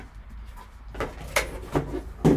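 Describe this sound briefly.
Gloved hands handling a card box, its foam insert and a hard plastic card case: scattered scrapes and taps with about half a dozen sharp clicks and knocks.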